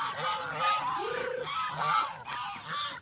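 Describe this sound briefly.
Mixed flock of farm ducks and chickens calling all at once, with a few louder calls standing out above the din.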